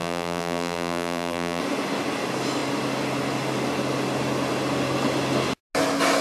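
Standing steam locomotive (Finnish Hr1 No. 1009) simmering: a steady hiss with a low hum. After a cut near the end it is louder and closer, the hiss now with a quick rhythmic pulsing.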